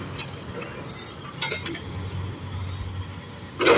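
Demolition excavators working a rubble pile: a low steady engine hum with scattered light clinks and ticks of debris, and a louder clatter near the end.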